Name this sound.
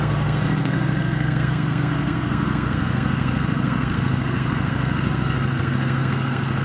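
motorcycle engine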